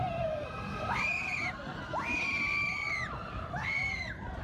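Roller-coaster riders screaming: three long, high-pitched held screams in a row, each ending in a falling pitch. The coaster train rumbles low underneath.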